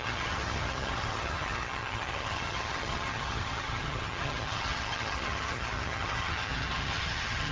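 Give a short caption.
Car driving on a rain-wet road: steady tyre hiss and road noise with rain, holding an even level throughout.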